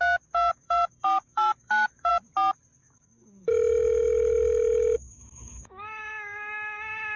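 Telephone keypad tones: nine quick two-note dialing beeps, about three a second, then a steady phone tone held for about a second and a half. Near the end comes a long drawn-out pitched call that drops in pitch as it ends.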